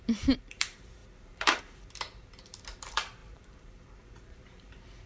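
A few short, scattered clicks and rustles over the first three seconds or so, with a brief pitched sound right at the start.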